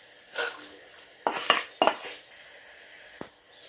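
A few short scrapes and clinks of kitchen utensils against a plate and pot as sliced onions are pushed off a plate into a cooking pot, with one sharp click near the end.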